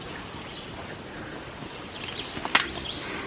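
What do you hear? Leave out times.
Rainforest ambience: a steady high-pitched insect drone with short, repeated high chirps, and occasional brief rustles and snaps in the vegetation.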